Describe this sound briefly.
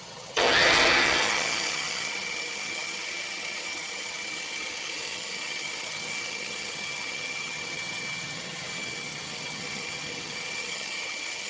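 Homemade gas turbine burner can on a test run, blown with forced air.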